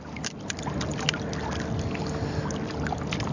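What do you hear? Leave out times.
Water sloshing and trickling around a camera held under the surface, with frequent small knocks and crackles.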